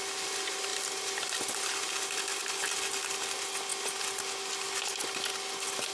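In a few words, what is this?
bedsheet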